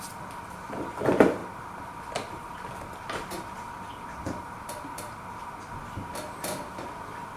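Light clicks and rustles of a cardboard food box being picked up and handled, with one louder handling noise about a second in. A faint steady high hum sits underneath.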